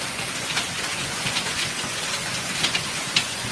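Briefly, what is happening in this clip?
Heavy hailstorm: hailstones pelting grass, pavement and a porch floor, a dense steady patter with many sharp clicks of single stones striking, mixed with rain.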